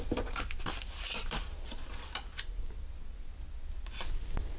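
A deck of tarot cards handled and shuffled by hand: a run of quick papery flicks and snaps over the first second and a half, then a louder burst of handling that ends in one sharp snap about four and a half seconds in, as a card comes out of the deck.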